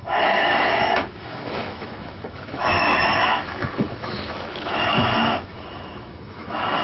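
A person's heavy, rasping breathing: one loud breath about every two seconds.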